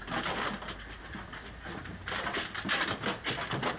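Truck engine idling with a steady low hum under the pigs packed in the livestock trailer, which grunt and squeal in short rough bursts, more often in the second half.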